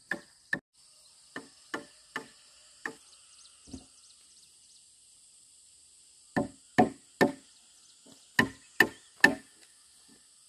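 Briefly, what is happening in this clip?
A tool striking wood in sharp blows at an uneven pace, often two or three in quick succession.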